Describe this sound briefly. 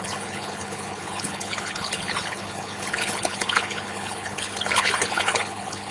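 Water sloshing and splashing in a shallow plastic tub as a hand works a brooding female freshwater crayfish under the water to shake her young loose, in many short, irregular splashes. A low steady hum lies underneath.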